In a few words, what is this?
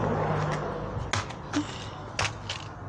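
snaps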